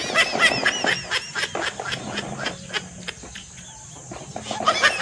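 Small birds chirping busily: many short, quick calls overlapping in two dense spells, at the start and again near the end, mixed with sharp clicks.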